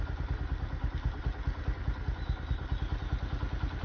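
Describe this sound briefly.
Motorcycle engine idling steadily, a fast even low putter, with a few faint clicks over it.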